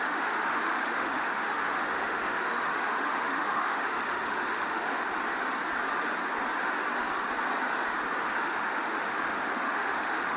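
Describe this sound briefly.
Large congregation praying aloud all at once: a steady, even roar of many voices in which no single voice stands out.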